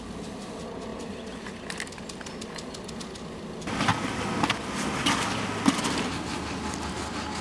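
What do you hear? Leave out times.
Steady machine running, its noise shifting in level at abrupt changes, with a few knocks and scrapes.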